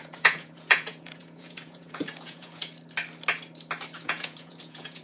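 A knife cutting grilled chicken thighs on a wooden cutting board: short, irregular taps and clicks of the blade against the board. A faint, steady low hum runs underneath.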